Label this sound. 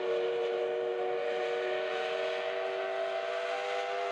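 steam train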